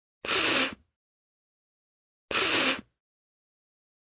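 A person's voice sounding the voiceless /f/ consonant on its own, twice: two half-second hisses of air forced between the lower lip and upper teeth, about two seconds apart.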